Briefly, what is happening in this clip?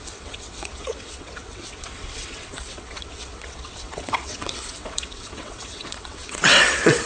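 A dog licking a person's face: faint wet licks and lip smacks.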